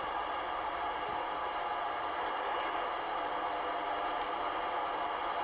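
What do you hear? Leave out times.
Steady AM static hiss from a President Jackson II CB radio receiving channel 19 (27.185 MHz AM), with no intelligible station coming through.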